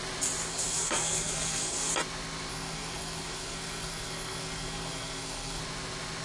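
KitchenAid stand mixer running steadily, its wire whisk beating egg whites into meringue as sugar is added. A high hiss lasts about two seconds near the start, with two light clicks.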